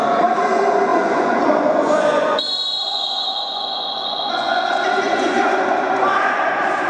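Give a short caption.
Futsal match play in a large, echoing sports hall: a ball being kicked and bouncing on the court floor under players' shouts, which ring on in the hall's reverberation.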